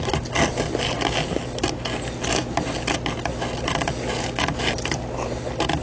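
Paper sandwich wrapper crinkling and rustling as the bagel is handled, with irregular small clicks and scrapes, over a faint steady low hum.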